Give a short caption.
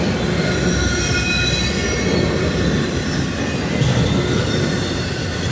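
Train cars rolling steadily past at close range, with wheels squealing on and off in high thin tones over the rumble.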